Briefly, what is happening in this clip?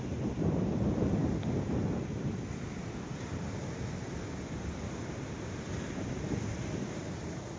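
Ocean surf.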